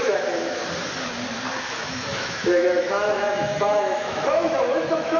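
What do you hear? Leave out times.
A race announcer talking over a PA, over a steady high hiss from electric RC buggies with 17.5-turn brushless motors running on a dirt track.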